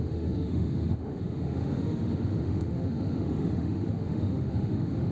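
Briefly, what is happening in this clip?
Steady cabin noise of a jet airliner in flight: engine and rushing-air noise heard from inside the passenger cabin, with a faint hum that holds a steady pitch.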